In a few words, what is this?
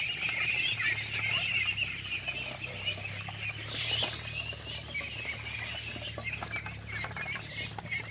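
duck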